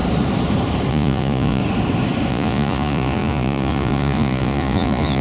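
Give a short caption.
Steady low rumble of distant road traffic.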